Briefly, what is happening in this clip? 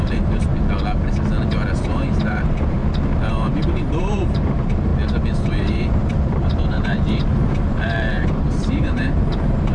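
Mercedes-Benz Atego truck's diesel engine running steadily at cruising speed, heard from inside the cab, with tyre noise from the wet road.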